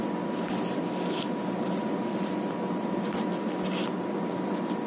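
A few short, faint rustles and scrapes of cotton thread and a steel crochet hook being worked against a paper template. Under them runs a steady hiss with a faint steady high tone.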